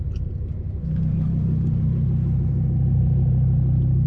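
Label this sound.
car engine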